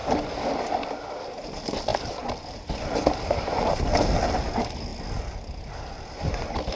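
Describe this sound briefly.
Mountain bike riding fast down a dirt forest trail: tyres rolling and crunching over soil, leaves and roots, with the bike rattling and knocking over bumps. A heavy low rumble that swells and fades comes from wind on the microphone.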